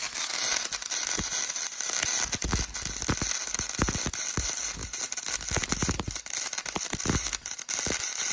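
Wire-feed welder arc running a bead on a steel truck bumper: a continuous crackle full of sharp pops, starting about a third of half a second in. The arc is 'poppy' while still welding fine.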